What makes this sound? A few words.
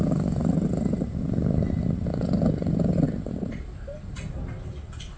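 cat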